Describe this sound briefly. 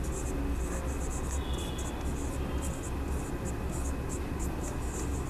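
Felt-tip marker writing on a whiteboard: a quick, irregular run of short strokes as letters are written, over a steady low hum.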